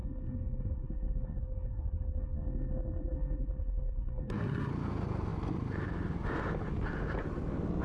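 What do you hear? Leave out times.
Pit bike's single-cylinder four-stroke engine revving up and down as it is ridden hard around a tight track, its pitch rising on the straights and dropping into the corners.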